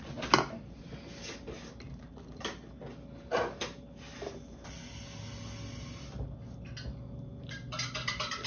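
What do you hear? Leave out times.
Kitchen utensils knocking and clinking against dishes and a pan.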